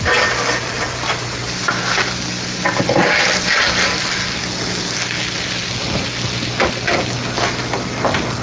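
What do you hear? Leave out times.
Pancakes sizzling in a hot, greased skillet: a steady hiss.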